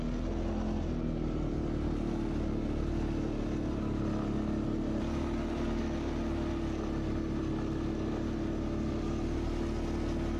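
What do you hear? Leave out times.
ATV engine running steadily under way.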